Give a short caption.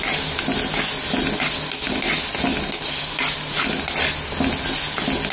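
Crushed coconut masala sizzling in hot coconut oil in an earthenware pot, with a steel spoon stirring and scraping it against the pot many times over.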